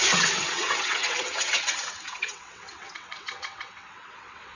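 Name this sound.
pouring liquid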